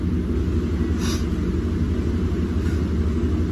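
A steady low mechanical hum, like a running appliance or motor, with a short faint hiss about a second in.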